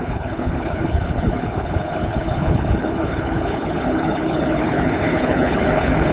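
TT class diesel-electric locomotive hauling a freight train toward the listener. Its engine drone and the rumble of the train grow steadily louder as it approaches.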